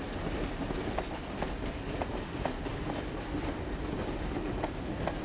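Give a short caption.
Heritage passenger train carriages rolling steadily past, their wheels clicking rhythmically over the rail joints.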